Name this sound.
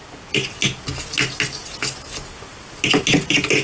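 paint palette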